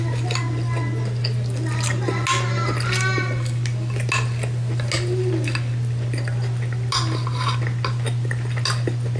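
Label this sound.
spoon on dish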